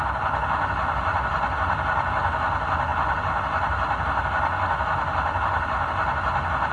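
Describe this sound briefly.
Model Union Pacific diesel locomotive idling on its sound decoder: a steady diesel idle sound, thin and mid-pitched with little bass, coming from the model's built-in speaker.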